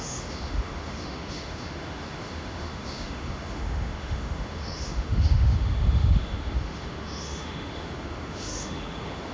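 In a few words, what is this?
birds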